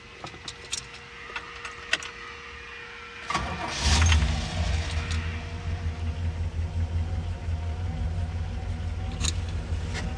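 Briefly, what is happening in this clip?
Keys click and rattle in the ignition.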